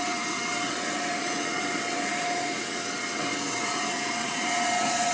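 Vacuum cleaner running on carpet: a steady motor whine over a rushing hiss of air, a little louder about four seconds in.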